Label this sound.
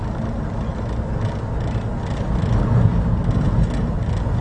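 ferry engine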